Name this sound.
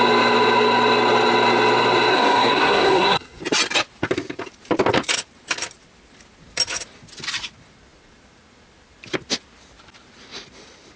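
drill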